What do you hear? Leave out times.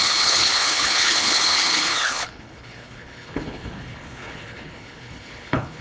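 Cordless drill boring a pilot hole into clamped melamine-faced particle board.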